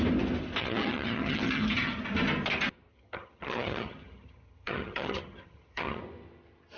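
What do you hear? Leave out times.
Old clothes dryer being dismantled by hand: repeated sharp knocks, clanks and rattles of its sheet-metal cabinet and control console being pried loose and lifted off.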